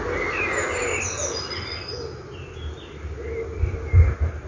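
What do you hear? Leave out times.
Wild songbirds calling and singing.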